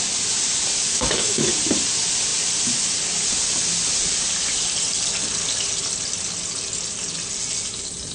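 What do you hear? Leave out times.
Country-style pork ribs frying in oil in a skillet: a steady sizzling hiss.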